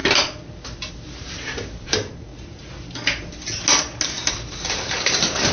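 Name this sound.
tapping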